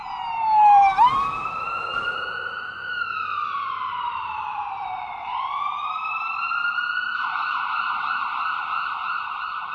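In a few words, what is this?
siren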